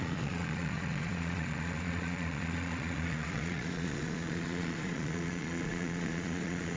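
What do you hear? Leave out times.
ULPower UL350iSA 130 hp flat-four aero engine and propeller running steadily at cruise power, about 2,600 rpm, heard inside the cockpit as an even drone with a steady hiss over it.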